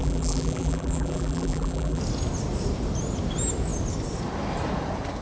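Forest-edge outdoor ambience: a low steady rumble with scattered short bird chirps, fading out at the end.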